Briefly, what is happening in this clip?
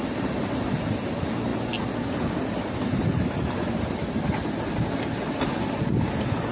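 Power wheelchair rolling over interlocking paving stones, a steady rattle of its wheels on the pavers with scattered clicks, and no grinding from the gearbox.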